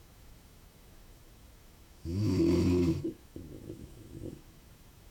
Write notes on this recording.
inside my grand mas sleeping room at her death bed, listening to the breathing in the night of her final farewell. soundmap nrw - social ambiences and topographic field recordings